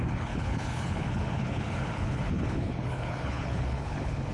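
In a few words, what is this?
vehicle engine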